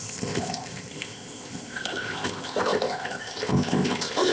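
Tap water running and splashing into a plastic bowl of live crabs in a stainless-steel sink, with a few sharp knocks and clatters, the loudest at the start and about three and a half seconds in.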